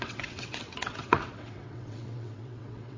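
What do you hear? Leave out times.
Utensil stirring a thick glue slime mixture in a small cup.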